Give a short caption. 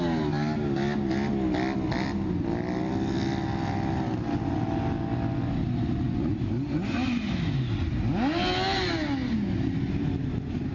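Many motorcycle engines rumbling steadily as a long column of bikes rides past at low speed.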